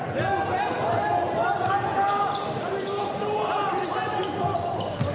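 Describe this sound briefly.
Live sound of a basketball game in an indoor arena.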